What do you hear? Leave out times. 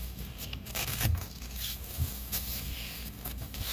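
Hook-and-loop Velcro straps being pulled, ripped and pressed together on a fabric seat cover, with rubbing and scraping of the cover material. Irregular short rasps.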